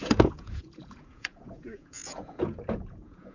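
Fishing gear being handled on a small boat: a sharp knock about half a second in, then quieter clicks and two short hisses, one about two seconds in and one near the end.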